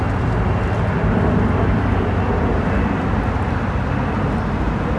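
Steady background rumble of distant traffic, even and unbroken.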